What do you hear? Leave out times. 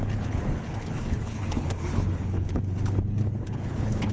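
Subaru's flat-four engine heard from inside the cabin during an autocross run. It revs up and eases off again and again, its pitch rising and falling as the car accelerates and slows through the course.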